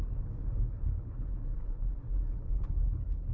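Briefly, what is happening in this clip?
Car driving along city streets: a steady low rumble of engine and road noise.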